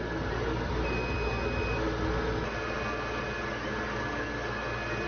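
Steady mechanical hum and whir inside a moving Ferris wheel gondola, with faint thin high tones coming and going.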